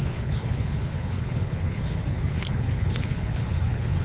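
Steady low background rumble, with a few faint clicks of a cat licking meat paste from a squeeze-tube treat.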